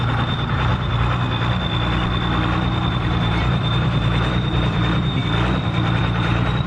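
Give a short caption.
A tractor diesel engine runs hard under ploughing load.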